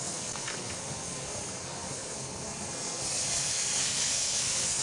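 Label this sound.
grill sizzle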